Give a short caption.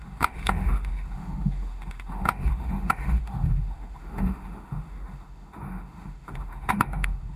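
Water swishing and lapping along a Laser 4000 sailing dinghy's hull as it moves slowly in light wind, swelling louder a few times, over a low wind rumble on the microphone. Scattered sharp clicks and knocks sound throughout.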